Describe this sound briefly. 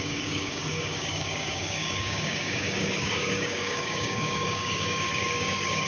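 Automatic V-fold facial tissue production line running: steady machine noise with a thin steady whine.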